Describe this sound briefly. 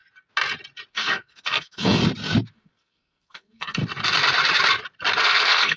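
A flat file scraping back and forth along the edge of an AKM magazine held in a bench vise. The filing comes in several spells of quick strokes, with pauses between them that hold a few light knocks and clicks.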